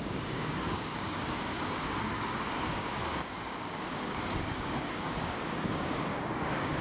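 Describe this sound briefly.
Road traffic passing: buses and cars going by, mostly a loud tyre hiss that swells and fades as each vehicle passes, with wind buffeting the microphone.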